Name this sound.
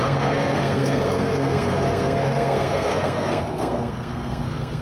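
Pittsburgh machine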